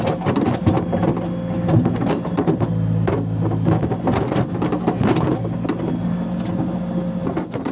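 Backhoe loader's diesel engine running steadily under load. Irregular knocks and clatter come from the backhoe bucket working loose soil.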